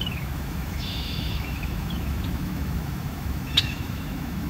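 Small songbirds calling: a few short high notes at the start and a buzzy trill about a second in, with a single sharp click near the end over a faint low rumble.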